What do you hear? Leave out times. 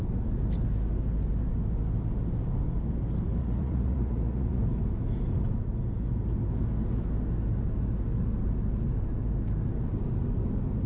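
Cabin noise of a 2013 Volkswagen Passat 2.0 TDI four-cylinder turbodiesel at a steady cruise: an even low rumble of engine and tyres on the road.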